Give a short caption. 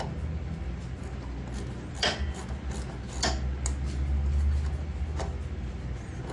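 Half-inch wrench working the locking nut on a Snapper rear-engine rider's deck pulley: a few scattered metallic clicks and knocks.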